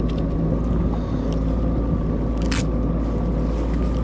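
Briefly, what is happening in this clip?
Jet ski engine running steadily at low speed, an even hum with no revving.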